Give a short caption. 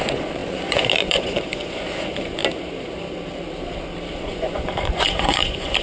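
Chairlift ride.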